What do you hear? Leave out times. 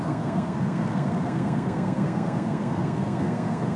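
Hummer H2's V8 heard from inside the cabin while cruising, a steady drone of engine and tyre noise.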